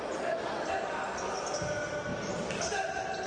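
Futsal being played on a hard indoor court: the ball is struck and bounces several times while players shout. The sound echoes around a large sports hall.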